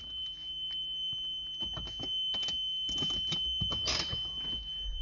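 A 1991 Nissan Figaro's 987cc turbocharged engine being cranked by the starter and not catching cleanly, under a steady high-pitched warning tone from the car. It is the car's hard-starting fault, still there despite a freshly cleaned mass airflow sensor.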